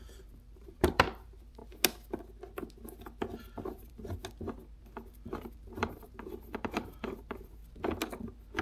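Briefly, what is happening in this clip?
T-handle driver turning a shoulder bolt into a plastic motorcycle fairing panel by hand: a run of small, irregular clicks and ticks, with a few sharper clicks among them.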